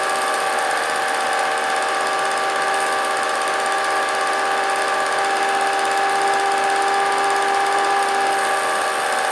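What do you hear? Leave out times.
Vintage film projector running: a steady mechanical whir from its motor, holding several even tones.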